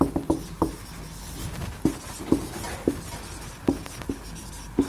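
Marker writing on a whiteboard: a dozen or so short, irregularly spaced strokes and taps as symbols are drawn.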